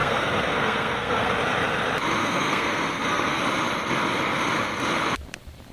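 A loud, steady noise without any tone, which cuts off abruptly about five seconds in.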